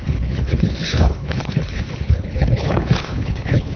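Irregular footsteps and scuffs on an asphalt-shingle roof, with a low rumble on the microphone.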